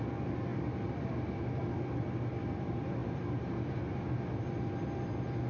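CC 206 diesel-electric locomotive idling: a steady low engine drone with a faint steady whine above it.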